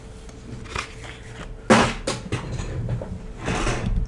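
Something dropped on a desk: one sharp, loud knock about two seconds in, among lighter knocks and rattles of objects being moved about.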